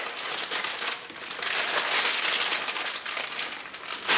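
Clear plastic packaging bag crinkling and rustling as a new power window regulator is pulled out of it.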